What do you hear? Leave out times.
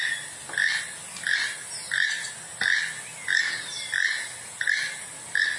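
Keel-billed toucan calling.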